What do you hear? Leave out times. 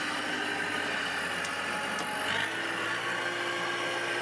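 Front-end loader's diesel engine heard from inside the cab, running steadily while the machine moves, its pitch stepping up and down several times as the engine speed changes.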